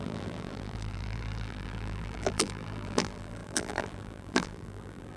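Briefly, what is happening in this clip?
Key being inserted and turned in a Qooder 400 scooter's ignition lock.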